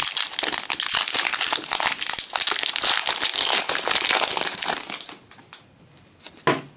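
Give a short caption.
Foil wrapper of a Yu-Gi-Oh booster pack being torn open and crinkled by hand.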